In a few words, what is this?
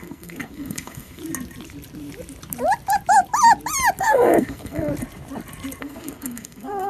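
puppy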